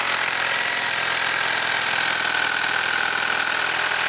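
Milwaukee brushless cordless reciprocating saw running at speed and cutting through a stack of laminate flooring boards, with its orbital action switched off. It starts suddenly and runs steadily, with a constant high whine over the blade's rapid chatter.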